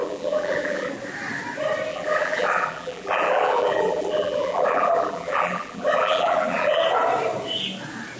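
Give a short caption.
Short, pitched calls and voices in the background, coming and going throughout. The brush dabbing on paper does not stand out.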